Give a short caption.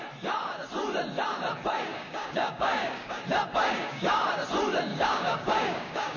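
A large crowd of men shouting religious slogans in unison.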